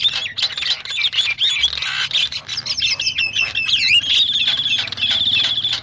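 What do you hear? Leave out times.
Javan mynas (jalak kebo) calling noisily, a lure recording: an unbroken chatter of harsh squawks, clicks and quick whistles.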